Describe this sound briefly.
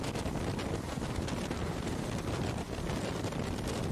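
Passenger train running at speed, its carriage and wheel noise mixed with steady wind rushing over the microphone from an open door.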